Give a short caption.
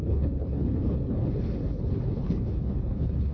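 Steady cabin noise of an Airbus airliner in flight: jet engine and airflow noise heard inside the cabin, heaviest in a deep low rumble.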